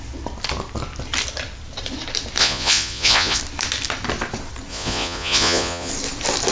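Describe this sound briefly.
Small plastic hardware bags crinkling and rustling as they are handled in a cardboard box.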